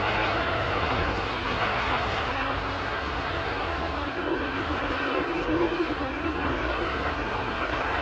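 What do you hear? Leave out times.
Boeing 787-9 Dreamliner's jet engines on landing.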